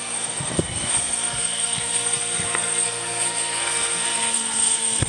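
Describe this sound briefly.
HK450 electric RC helicopter flying high overhead: a steady whine of its motor and rotor, holding an even pitch.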